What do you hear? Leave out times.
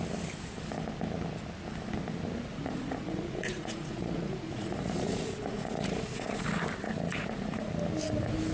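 A calico cat purring steadily and softly.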